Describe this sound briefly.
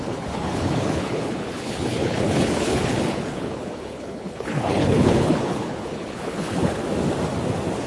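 Wind buffeting the microphone.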